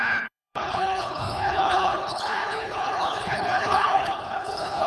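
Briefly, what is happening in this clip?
Basketball scrimmage on a hardwood gym floor: the ball bouncing, sneakers squeaking in short chirps, and players calling out, all echoing in a large hall.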